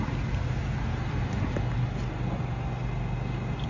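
Steady low hum and noise of an S-Bahn electric train at the platform, with a few faint ticks.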